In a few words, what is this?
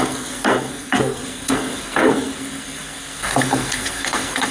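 mortar and pestle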